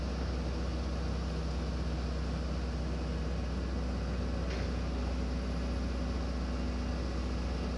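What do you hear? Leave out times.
Hydraulic excavator's diesel engine running steadily, a constant low hum with no change in pitch or level.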